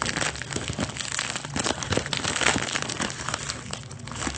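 Packaging being crinkled and rustled by hand as a mailed toy is unwrapped: a run of irregular crackles that thins out a little near the end.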